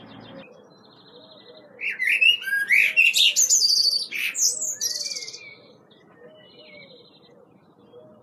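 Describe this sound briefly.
European robin singing.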